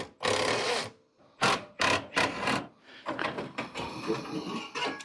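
Short bursts of a cordless power tool spinning out the half-inch bolts that hold a radiator, with sharp knocks of metal in between.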